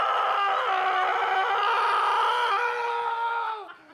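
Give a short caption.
People screaming in excitement.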